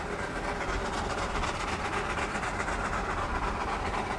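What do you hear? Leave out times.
Narrow-gauge steam locomotive working uphill, its exhaust chuffing growing steadily louder as it approaches.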